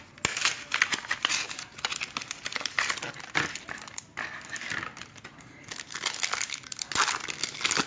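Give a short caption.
Crinkling and tearing of packaging as a Yu-Gi-Oh booster pack is freed from its plastic blister and its foil wrapper is torn open by hand.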